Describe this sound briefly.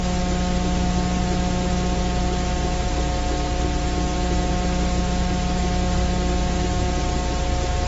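Steady electrical hum with a constant hiss and several faint steady tones, the background noise of a silent film transfer.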